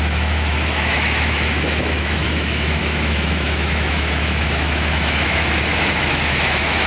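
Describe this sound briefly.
Steady road traffic on a wet road: cars, motorcycles and trucks passing, tyres swishing on the wet asphalt.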